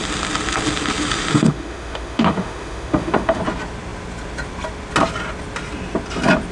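Steady hiss from the 33 1/3 rpm record player that stops with a sharp knock about one and a half seconds in, then scattered clicks and knocks of the record being lifted, turned over and set back on the turntable.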